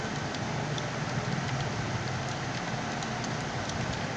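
Steady background hiss and hum, with a few faint light clicks from a screwdriver loosening a screw on a fuser unit's end bracket.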